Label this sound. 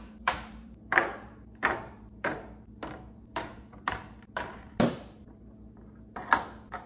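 plastic container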